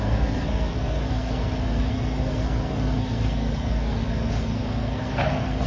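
A steady low mechanical hum and rumble, like a motor running, with a few faint short rustles near the end.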